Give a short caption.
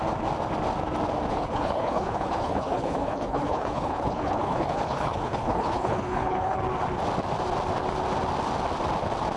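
Late Model Stock race car's V8 engine running hard, heard from inside the cockpit. Its pitch slowly rises and falls a few times as the car laps the oval, over a constant dense roar of engine, drivetrain and tyre noise.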